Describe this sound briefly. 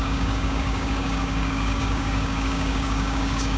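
An engine idling steadily, a constant low hum that does not change.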